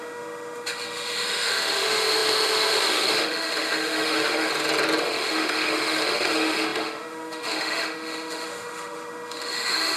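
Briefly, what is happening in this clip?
Wood lathe running with a steady hum while a turning tool cuts into the spinning wood, a coarse scraping hiss in two long passes.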